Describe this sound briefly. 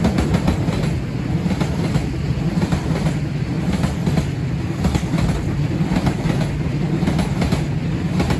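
A freight train of container wagons passing close by.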